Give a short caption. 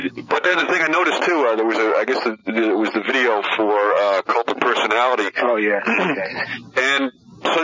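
Only speech: a man talking without a break in a cassette-recorded interview, the sound narrow and thin like a tape or radio voice.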